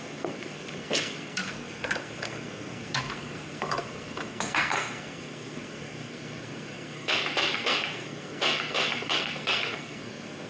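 Small hammer striking the top of a steel rod set in a fibreglass mould, a run of about eight quick metal-on-metal blows a little past six and a half seconds in, knocking the rod loose to free the concrete rotor. Before that come scattered clinks and knocks as the mould and its rods are handled.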